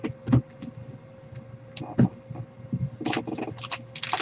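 A couple of soft knocks as trading cards are set down on the table, then from about three seconds in a quick run of crinkling as a foil trading-card pack wrapper is grabbed and handled.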